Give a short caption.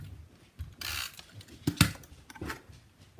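Paper and cardstock being handled and rubbed on a craft table.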